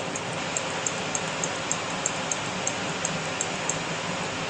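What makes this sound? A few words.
mouse click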